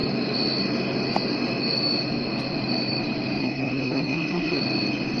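Night insects, crickets, calling: a steady high trill with a higher pulsed call repeating about once a second.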